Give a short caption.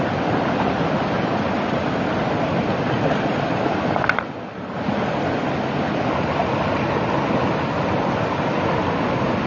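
Steady rush of a fast-flowing stream over rocks.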